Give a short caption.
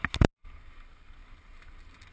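Bicycle riding on a gravel path, giving steady rolling and rattling noise.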